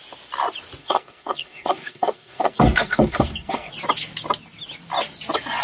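Broody hen clucking while a hand works under her in the nest crate, with a loud thump about three seconds in. Near the end, chicks peep in a quick run of high calls.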